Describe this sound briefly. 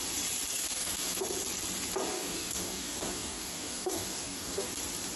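Oil sizzling softly in a kadai as chopped pieces fry, with scattered pops and a few light knocks of a wooden spatula against the pan as they are stirred.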